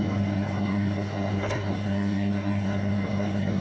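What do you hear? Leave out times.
Electric potter's wheel turning slowly, its motor giving a steady low hum.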